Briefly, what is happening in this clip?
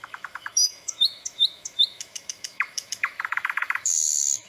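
Nightingale singing.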